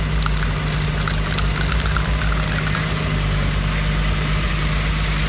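Heavy diesel engine of earth-moving machinery running steadily at idle, with a flurry of sharp clicks and rattles from about half a second to three seconds in.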